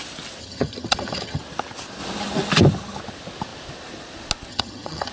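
Scattered light knocks and rustles of movement on wooden porch boards, with one louder thump about three seconds in and a sharp click a second and a half later.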